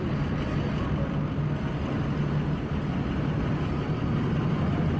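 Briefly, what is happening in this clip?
Lifted pickup truck engines running in slow, crawling street traffic: a steady low rumble over a constant traffic hum.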